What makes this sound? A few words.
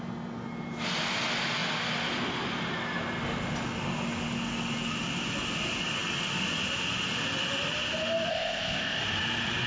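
electric train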